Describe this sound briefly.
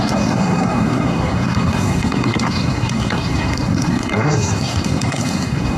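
Scattered clinks and knocks of a metal spoon and the enamel pot and lid as the pot of boiled pelmeni is taken off the fire and a dumpling is scooped out.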